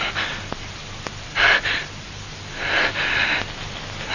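Two faint breaths, a short one near two seconds in and a longer one around three seconds, over a low steady hum.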